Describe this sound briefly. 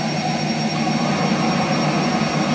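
Bosch Maxx 7 front-loading washing machine spinning.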